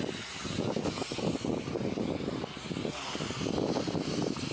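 Engine-driven shotcrete equipment running steadily, with a constant hiss over the engine noise.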